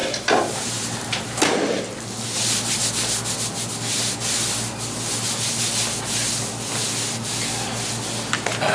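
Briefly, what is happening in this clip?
A chiropractor's hands pressing and rubbing on a patient's back over her shirt as she lies face down on the adjusting table.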